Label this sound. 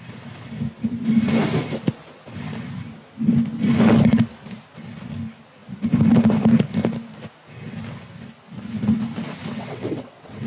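brush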